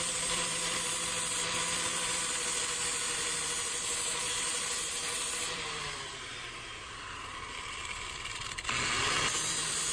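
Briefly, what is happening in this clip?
Angle grinder with a flap disc grinding down the edges of a steel brake pedal: a loud grinding hiss over the motor's whine.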